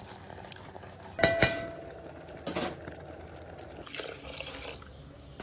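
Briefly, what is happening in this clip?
A wooden spoon stirring wet vegetables and red wine in a Dutch oven, with soft sloshing and scraping.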